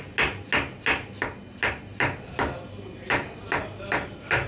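Kitchen knife chopping zucchini on a cutting board, a steady run of sharp strikes about two to three a second, as the vegetable is diced small.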